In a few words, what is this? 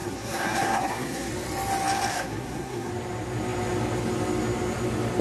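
lathe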